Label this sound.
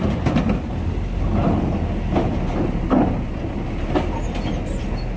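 truck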